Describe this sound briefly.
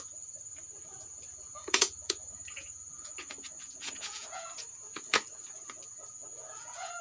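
Clicks and knocks of plastic bottles and a glass jar being handled on a table.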